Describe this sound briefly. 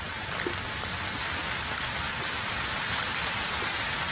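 Soft scratching and rustling of a rabbit working at loose soil over its burrow.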